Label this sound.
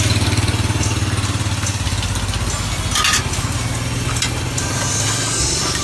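engine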